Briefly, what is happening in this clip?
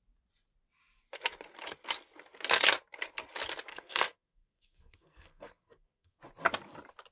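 Small plastic fish pieces from a toy fishing game clicking and clattering as gloved hands pull them off the board and heap them together.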